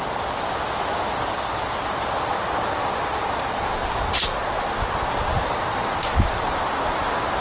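Scissors cutting black duct tape: a sharp click about halfway through, then a smaller click and a dull knock about two seconds later, over a steady background hiss.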